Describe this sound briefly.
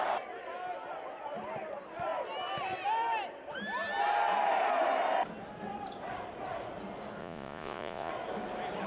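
Game sound from a college basketball arena: crowd noise and voices with a basketball bouncing on the hardwood court, in short stretches that swell and cut off abruptly from one clip to the next.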